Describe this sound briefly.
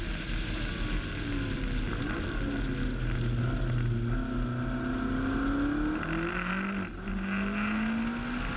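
McLaren 12C's twin-turbo V8 heard at the rear of the car, its pitch climbing and falling as the car accelerates and slows through bends. The pitch jumps abruptly several times at gear changes, over steady wind and tyre noise.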